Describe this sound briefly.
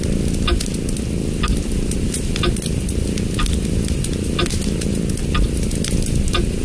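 A sheet of origami paper being folded and creased by hand, with frequent irregular crisp clicks and crackles of paper over a steady low background noise.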